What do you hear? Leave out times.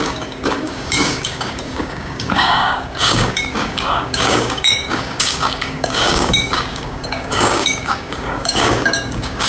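Close-miked eating: strips of food slurped up from a bowl of chili oil in several short rushes, with chewing and chopsticks clicking against the bowl in between.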